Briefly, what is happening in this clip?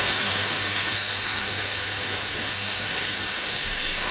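Allendale Ultrasonics benchtop ultrasonic cleaner running, a bit noisy: a loud, steady high-pitched hiss from the tank.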